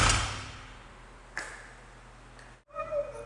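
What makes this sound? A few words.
barbell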